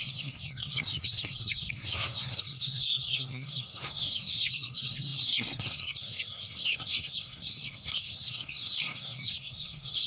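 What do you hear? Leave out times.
A flock of young country-breed (naatu) chickens peeping and chirping nonstop, many short high calls overlapping.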